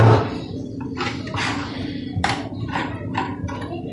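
A loud thud at the very start, then a spoon stirring thick chocolate custard in a pot, scraping in short strokes about twice a second.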